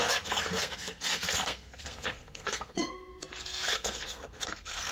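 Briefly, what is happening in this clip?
A sheet of printer paper rustling and flapping as it is handled.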